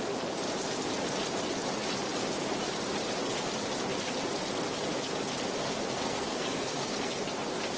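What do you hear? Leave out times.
Heavy rain falling steadily, a dense even hiss of drops without a break.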